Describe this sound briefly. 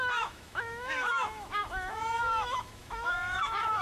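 A flock of gulls calling over one another, a steady run of overlapping cries, some drawn out, that rise and fall in pitch.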